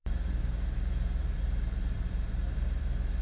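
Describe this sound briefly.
Engine-driven portable air compressor running with a steady low rumble.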